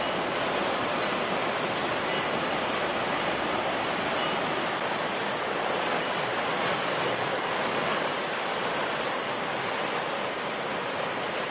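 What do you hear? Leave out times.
Floodwater rushing in a muddy, turbulent torrent.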